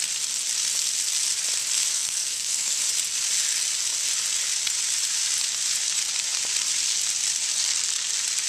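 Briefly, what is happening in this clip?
Dry grass and brush burning in a prescribed fire: a steady, dense crackle and hiss.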